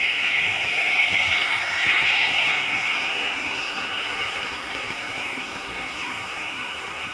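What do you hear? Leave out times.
Model train running past close by: the locomotive's electric motor whirring and the wheels running on the track.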